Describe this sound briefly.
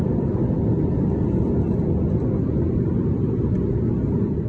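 Steady low cruise roar inside an Airbus A350-900 airliner cabin, airflow and engine noise at altitude, shifting slightly in level a few times.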